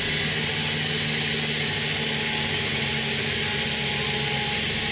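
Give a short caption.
Single-phase induction motor running fast on a three-phase 408 V supply: a steady whirring with a low electrical hum underneath.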